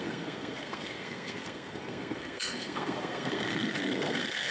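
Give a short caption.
Freight train cars rolling past on the rails with a steady wheel rumble.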